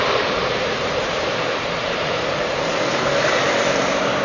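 Boeing 777 on final approach: the steady rumble and hiss of its twin turbofan engines, with a faint steady whine above it.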